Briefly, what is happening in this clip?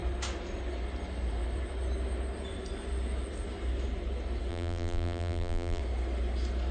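A steady low rumble with a few faint ticks over it.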